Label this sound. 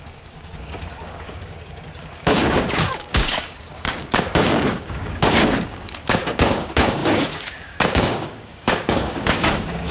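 gunfire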